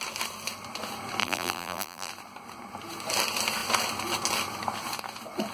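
Pasta water boiling in an enamel pot of vermicelli on a gas stove: a steady crackling bubble with scattered small clicks. There are a few short knocks and rustles of handling, louder about three seconds in.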